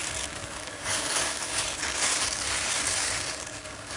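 A plastic food glove and paper napkins rustling and crinkling in uneven swells as crisp fried bánh chưng pieces are handled onto a plate.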